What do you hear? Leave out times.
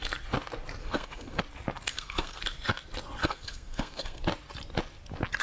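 Close-miked crunching of shaved ice being bitten and chewed, a dense run of crisp crackles and crunches, with a metal spoon scraping through the ice in a steel bowl.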